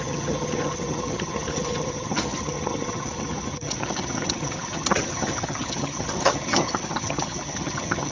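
A large pot of noodle soup boiling with a steady bubbling, and a few light clicks of utensils.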